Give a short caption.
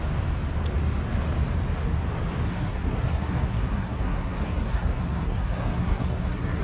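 Steady outdoor street ambience: a continuous low rumble of wind on the microphone over distant traffic.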